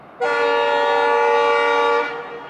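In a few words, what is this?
train horn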